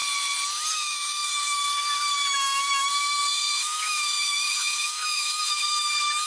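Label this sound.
power tool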